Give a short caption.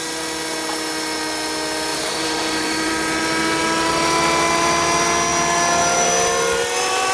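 Electric RC model helicopter (Thunder Tiger Mini Titan E325) in flight: the motor and gear whine over the main rotor's beat.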